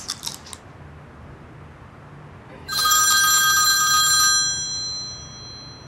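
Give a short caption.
A phone ringing.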